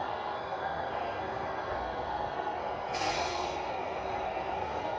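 Simulated diesel engine running steadily from a 1/14-scale RC tractor truck's sound unit. About three seconds in there is a short burst of hiss.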